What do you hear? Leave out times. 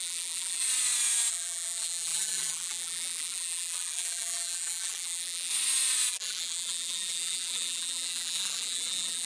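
Angle grinder with an abrasive disc grinding the steel of an old lawnmower blade.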